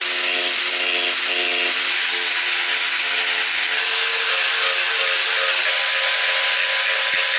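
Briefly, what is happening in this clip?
Electric jigsaw cutting a curve through an MDF board: a steady motor whine over the rasp of the blade.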